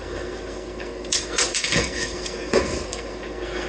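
A handful of short, sharp clicks and knocks, about five spread over a second and a half in the middle, as the wooden bagel board with its tacked burlap is handled on a bamboo cutting board.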